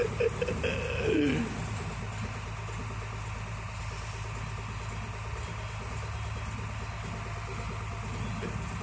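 Hino tronton truck's diesel engine idling steadily. Within the first two seconds, a few short, louder pitched sounds ride over it, the last sliding down in pitch.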